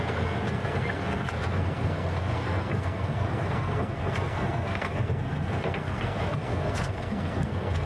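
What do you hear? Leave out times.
Diesel engine of a small 600 mm narrow-gauge locomotive running steadily, heard close up from its bonnet beside the exhaust stack.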